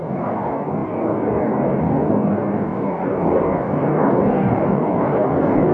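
Twin-engine jet airliner climbing out after takeoff, its engines at climb power: a steady rushing jet noise that grows a little louder as the aircraft passes.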